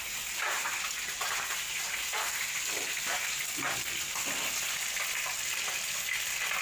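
Flounder frying in hot oil: a steady sizzle broken by scattered crackles and pops.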